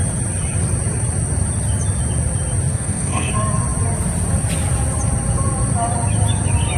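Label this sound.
bird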